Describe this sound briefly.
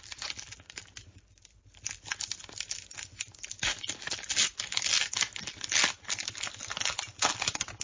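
Foil wrapper of a Pokémon TCG Dragon Majesty booster pack being torn open and crinkled by hand.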